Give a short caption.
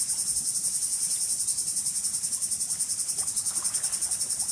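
Insects chirring in a steady, high-pitched drone with a fast pulse.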